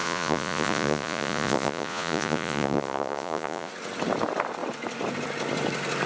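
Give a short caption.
Cadillac Eldorado convertible's V8 engine running at low speed as the car rolls along, a steady low hum, with wind noise crackling on the microphone.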